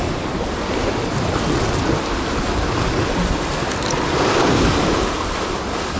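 Sea waves washing against a rocky shore, with wind buffeting the microphone; the surf swells a little about four and a half seconds in.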